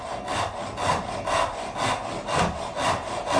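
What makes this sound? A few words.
hand saw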